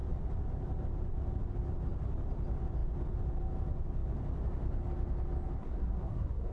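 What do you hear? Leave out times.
Semi truck cruising at highway speed, heard from inside the cab: a steady low engine drone and road noise with a constant hum.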